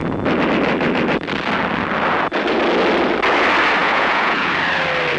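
Tank guns firing and shells exploding in a continuous battle din, with a run of rapid cracks about half a second in and a falling whistle near the end.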